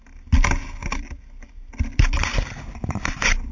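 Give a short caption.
Footsteps scuffing along a dirt trail, with the rubbing and knocking of a hand-carried GoPro in its case.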